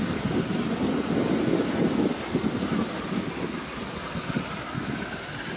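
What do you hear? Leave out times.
Freight train's flat wagons rolling along curved track, their wheels rumbling and knocking irregularly on the rails.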